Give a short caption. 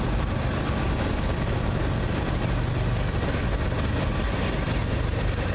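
Long freight train's cars rolling steadily past, a continuous rumble of steel wheels on rail.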